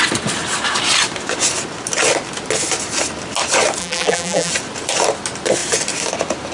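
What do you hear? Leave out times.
Paper and cardstock being handled on a tabletop: sheets and mats sliding, rustling and being set down, with many sharp clicks and taps throughout.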